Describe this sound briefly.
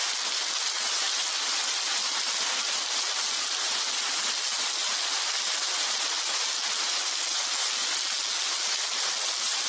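Steady rain falling, an even unbroken hiss.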